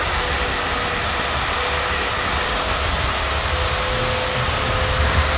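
Steady whirring machine noise with a faint constant whine and a low hum underneath.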